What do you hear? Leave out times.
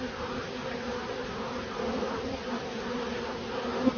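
A honeybee colony buzzing at its hive entrance: a steady hum of many bees fanning and flying in and out, broken by a few brief taps.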